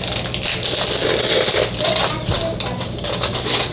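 A person eating noodles: rapid wet mouth clicks and smacks of slurping and chewing, densest in the first two seconds and sparser after.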